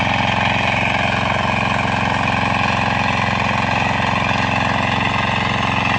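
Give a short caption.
Kama 9 hp single-cylinder diesel engine of a walk-behind power tiller running steadily under load as its rotary tines till the soil.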